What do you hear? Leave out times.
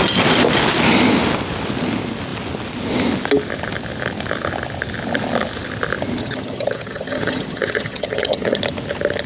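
Ground coffee spooned from a metal tin into a stainless steel pour-over filter on a mug, with spoon clicks and scrapes.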